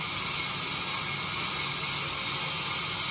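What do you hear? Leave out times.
Large vertical band sawmill, its electric motor and belt-driven blade running steadily as the blade cuts lengthwise through a babool log on the carriage: an unbroken hiss over a low hum.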